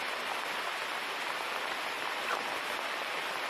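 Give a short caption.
Steady rain falling, an even hiss with a couple of faint sharp ticks of drops.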